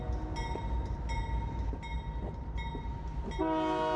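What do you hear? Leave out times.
Train horn sounding at a railroad crossing.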